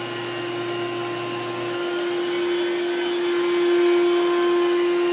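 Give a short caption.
Portable carpet extractor's vacuum motor running steadily, a constant whining hum, as the carpet is given its drying pass.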